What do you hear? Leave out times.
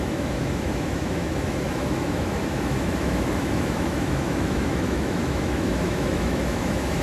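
Rough ocean surf breaking along a sandy shore ahead of a typhoon: a steady, dense roar of breaking waves, strongest in the low end, gently swelling and easing in loudness.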